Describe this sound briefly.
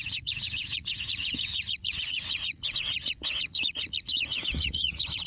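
Kingfisher nestlings begging in their burrow nest: a loud, continuous high-pitched rasping chorus.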